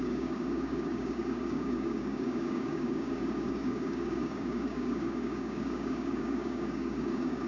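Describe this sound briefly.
Glass electric kettle heating water before the boil: a steady low rushing hiss as small bubbles form on the heating plate, with a faint steady whine above it.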